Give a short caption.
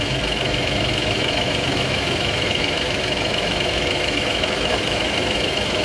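Belt-driven lathe running steadily with a truck clutch flywheel mounted on it, a constant high whine over a mechanical hum.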